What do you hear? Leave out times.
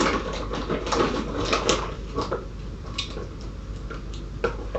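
European hornet chewing a lump of food close to the microphone.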